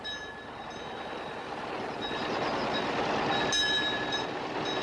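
Vintage 1912 open fire engine driving past, its running noise swelling as it comes near. Bright metallic ringing strikes several times over it, the sharpest about three and a half seconds in.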